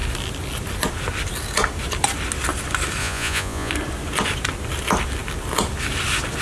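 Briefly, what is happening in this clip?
Small hand-held carving blade cutting basswood.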